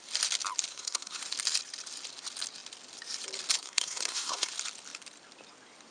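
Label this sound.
rustling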